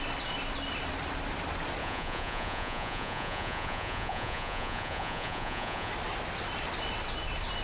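Fast river water rushing over rapids, a steady even rush. A few short high chirps come near the start and again near the end.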